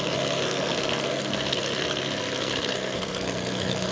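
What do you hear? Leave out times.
Small model steam engine running fast, a loud steady mechanical buzz with a constant pitch.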